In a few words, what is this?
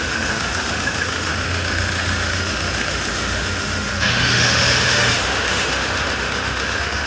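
vehicle engine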